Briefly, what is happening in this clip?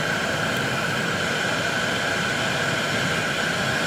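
Car air-conditioning blower running steadily inside the cabin: an even rushing hiss with a faint steady whistle in it.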